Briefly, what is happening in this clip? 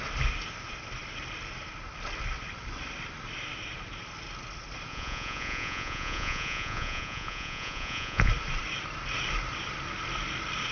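Moped engine running steadily while riding, with wind rushing over the microphone and a few thumps from bumps on a rough dirt track.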